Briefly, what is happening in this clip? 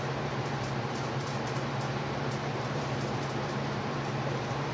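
Steady, even hiss with a constant low hum underneath and a few faint, scattered ticks.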